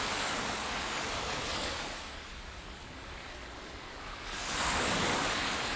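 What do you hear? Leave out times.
Sea waves washing onto the shore.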